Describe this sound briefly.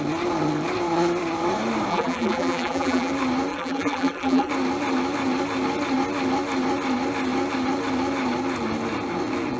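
Motor and drum of a modified toy washing machine running with one item sloshing in the water, its pitch wavering up and down.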